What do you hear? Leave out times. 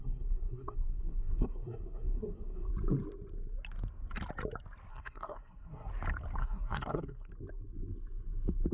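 Underwater sound heard through a camera's waterproof housing: gurgling, bubbling water over a low rumble.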